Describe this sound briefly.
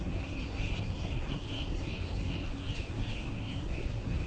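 A group of ducklings peeping faintly and continuously, many quick high peeps overlapping.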